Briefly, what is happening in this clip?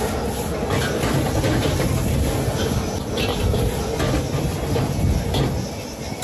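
Street-stall cooking: a steady gas burner roar with irregular metal clanks and knocks of utensils against pans.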